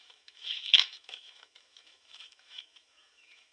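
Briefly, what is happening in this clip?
Dry coconut-palm leaflets rustling and crackling faintly as they are folded and plaited by hand into a frond mat, with scattered sharp clicks.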